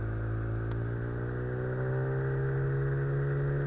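Small outboard motor running steadily, pushing an inflatable boat upriver; its pitch rises gently over the first few seconds and then holds.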